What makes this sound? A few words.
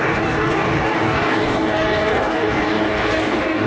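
ultralight aircraft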